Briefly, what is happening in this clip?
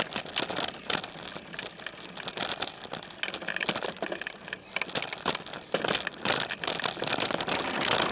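Specialized Stumpjumper mountain bike ridden over a dirt and gravel trail, heard from a camera on its frame: knobby tyres rolling over the ground with steady rattling and clattering from the bike.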